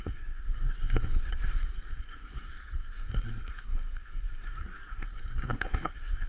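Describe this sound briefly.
Mountain bike descending a rough, muddy forest trail, heard from a bike- or helmet-mounted action camera: wind buffeting the microphone, tyres on dirt, and frequent rattles and knocks from the bike over bumps, over a steady high buzz.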